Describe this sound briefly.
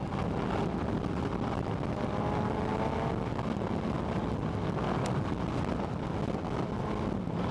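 Kawasaki ZX-14R's inline-four engine running at highway speed under heavy wind rush on the microphone. The engine note rises slowly several times as the bike gains speed.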